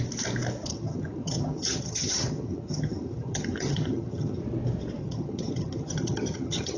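A foil condiment packet being crinkled and torn open by hand: irregular sharp crackles and rustles, loudest a little over one and a half seconds in, with a run of rapid small crackles near the end. A low steady hum sits underneath.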